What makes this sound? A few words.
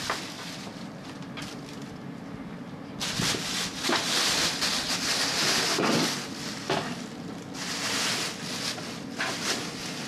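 plastic bag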